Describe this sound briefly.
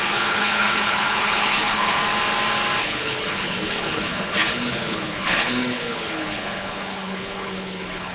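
Suzuki Swift race car's four-cylinder engine heard from inside the cabin under racing load. The revs rise and fall through the gears.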